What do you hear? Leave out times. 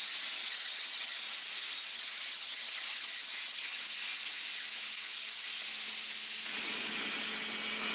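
CNC plasma cutting torch on an H-beam cutting robot, its arc giving a loud, steady hiss as it cuts through the steel beam.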